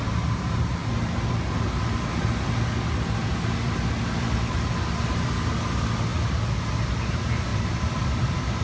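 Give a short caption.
Steady drone of a Piper Saratoga's six-cylinder piston engine and propeller in flight, heard inside the cabin: a deep, even hum with a faint higher whine over it.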